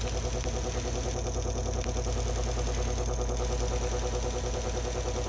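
Induction heater running with a steady hum made of several held tones while it heats a graphite crucible of aluminum scrap. Two faint ticks come about a half and one and a half seconds in.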